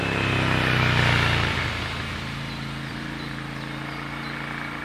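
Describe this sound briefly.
Royal Enfield Interceptor 650's 648 cc parallel-twin engine, heard through its exhausts as the motorcycle rides past.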